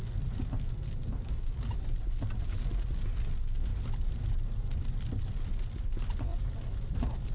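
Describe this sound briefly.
Inside a car driving in heavy rain: a steady low rumble from the car and the wet road, with rain hitting the windshield.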